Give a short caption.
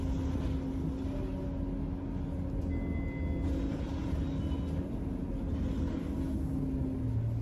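Scania K230UB single-decker bus heard from inside the cabin while under way.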